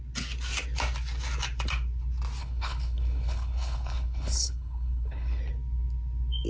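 Handling noise from a plate of food and a plastic fork: a run of sharp scrapes, clicks and crackles for about four seconds, then quieter, over a steady low hum.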